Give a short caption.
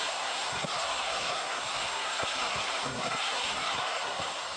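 Boeing 737-300's CFM56 jet engines running as the airliner rolls out on the runway after landing.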